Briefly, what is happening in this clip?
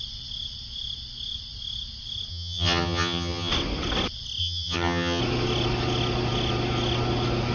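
Tractor engine running steadily.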